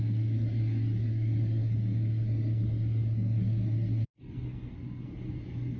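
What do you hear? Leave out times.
Steady low hum and rumble inside an airliner cabin as the plane taxis with its engines running.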